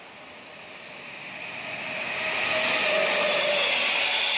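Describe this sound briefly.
Passenger train of coaches running past close by.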